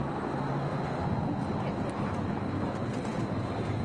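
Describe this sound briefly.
Steady street noise as a modern streetcar approaches along its rails.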